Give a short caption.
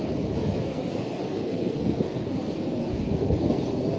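Wind buffeting the microphone over the steady rush of stormy surf breaking on a sandy beach, a low, even rumble without let-up.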